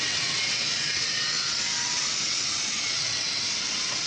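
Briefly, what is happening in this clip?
Angle grinder with a thin cut-off disc cutting through stainless steel sheet.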